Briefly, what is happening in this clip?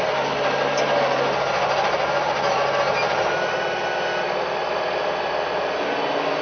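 Diesel engine of a Kubota 75-horsepower tractor running steadily as the tractor drives, heard from inside the cab.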